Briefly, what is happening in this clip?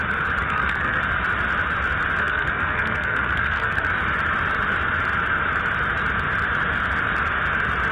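Machinery running steadily with a continuous low drone.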